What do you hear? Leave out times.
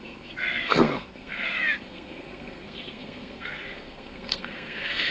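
Crows cawing: a few scattered calls.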